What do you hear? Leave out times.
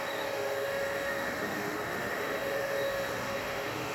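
Hoover Power Path upright carpet cleaner running steadily while cleaning carpet.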